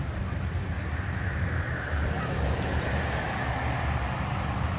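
A car approaching along the road and passing close by, its tyre noise swelling toward the end, over a steady low rumble.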